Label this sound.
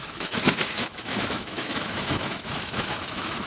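plastic wrap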